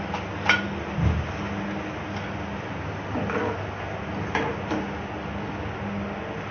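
Wire-mesh spider strainer clinking and tapping against a frying pan as fried potato fries are scooped out of the oil and set on a plate. There are a few sharp clinks, the loudest about a second in with a dull knock just after, and two more close together near the end, over a steady low hum.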